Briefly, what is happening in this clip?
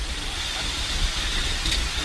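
Kubota tractor's diesel engine running under a steady hiss, with no change in engine note.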